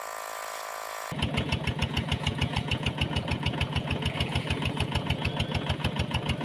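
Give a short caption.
An engine running steadily.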